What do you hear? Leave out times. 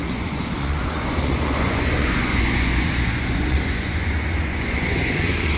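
Road traffic on a busy avenue: cars going by, their engine and tyre noise swelling and fading.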